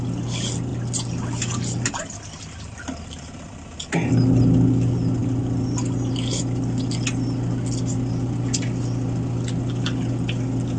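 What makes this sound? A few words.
eating sounds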